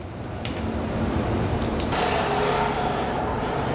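Hot frying oil bubbling faintly under a wire skimmer of draining croquettes, with a few light clicks in the first two seconds. A soft, steady hum joins in about halfway.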